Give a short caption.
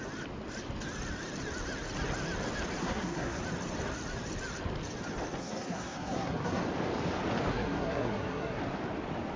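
Surf washing and breaking against shoreline rocks, with wind buffeting the microphone.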